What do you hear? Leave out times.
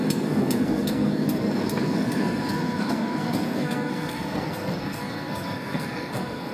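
Grade-crossing warning bell ringing steadily with rapid, evenly spaced strikes, over the low rumble of CSX diesel locomotives rolling past and pulling away, the rumble fading as they go.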